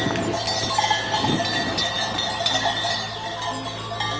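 Many bells on a herd of Rove goats ringing and clanking together as the animals walk.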